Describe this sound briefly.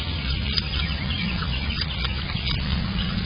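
Groundhog chewing food held in its paws: a stream of small, quick clicks, over a steady low hum.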